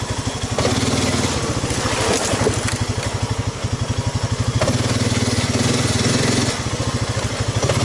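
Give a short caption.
ATV engine running at low revs as the quad crawls along.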